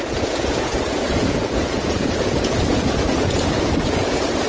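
Wind buffeting the microphone outdoors: a steady rushing rumble with a few faint ticks.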